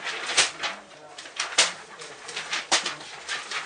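Sheets of paper pressed to inked lips and pulled away: crisp paper swishes and rustles, a sharp stroke roughly once a second, with soft mouth and breath sounds between.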